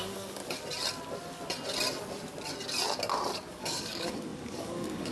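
Long-handled metal ladle scraping and stirring thick gravy in a large metal kadai, a stroke about once a second, with a sharper metal clink about three seconds in.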